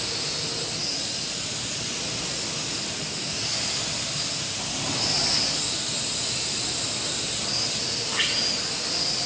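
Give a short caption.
Small L6036 quadcopter flying: its motors and propellers make a steady hiss with a high whine that wavers up and down as the throttle changes.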